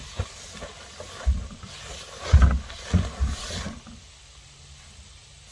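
Hollow plastic hull of a Beavertail Final Attack layout duck boat knocking and thumping as it is handled and shifted, with a rustle of plastic sheeting; the loudest thump comes about two and a half seconds in, and the handling noise dies away about four seconds in.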